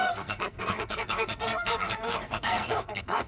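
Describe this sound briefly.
Ducks quacking with goose-like honks, a dense run of short calls.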